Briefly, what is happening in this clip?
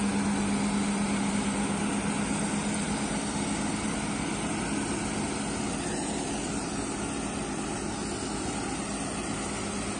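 New Holland TC5070 combine harvester's diesel engine and machinery running steadily at working speed while cutting alfalfa, with a strong low steady hum.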